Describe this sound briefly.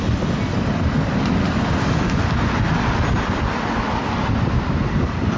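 Grab dredger's crane winch engine running with a steady low rumble and hum, under wind on the microphone.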